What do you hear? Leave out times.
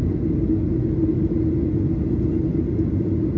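Steady drone of a Boeing 737-800's CFM56-7B engines and rushing air, heard from inside the cabin during the climb after takeoff, with a steady low hum running through it.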